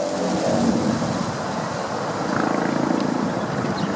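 Outdoor wind noise: a steady rush with a low rumble from wind on the microphone. A faint steady hum sits underneath.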